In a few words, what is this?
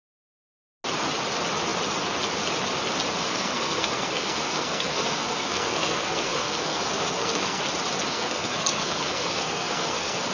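rain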